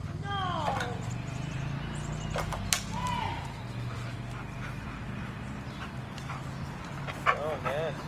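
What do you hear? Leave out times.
Airedale terrier tugging at a stick stuck in a tree.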